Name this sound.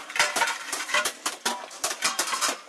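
cookware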